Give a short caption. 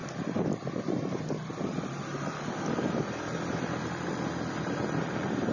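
Motorcycle running while riding along a road, engine and road noise mixed with wind on the microphone.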